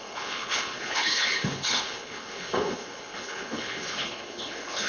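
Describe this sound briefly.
Kitchen pots, dishes and utensils clattering as they are handled.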